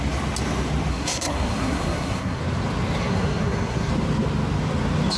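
Steady low rumble of passing road traffic, with a few light clicks.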